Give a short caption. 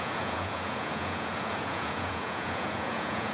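Steady rush of flowing water at a tube water slide's start, an even, unbroken roar of water-park water with no single events.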